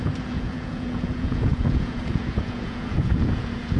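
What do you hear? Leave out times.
Wind buffeting the camcorder microphone on the open top deck of a moving bus, over the steady drone of the bus engine.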